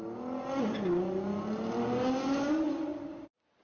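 Car engine accelerating hard: its pitch climbs steadily, dips briefly about half a second in as if through a gear change, then climbs again before cutting off abruptly near the end.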